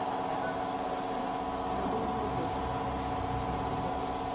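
A machine running with a steady hum made of several fixed tones. A deeper rumble joins it about one and a half seconds in.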